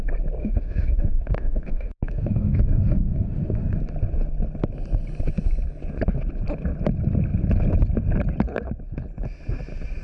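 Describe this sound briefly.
Scuba diver breathing through a regulator, heard underwater.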